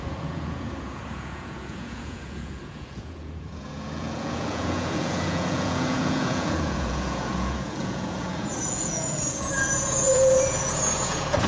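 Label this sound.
garbage truck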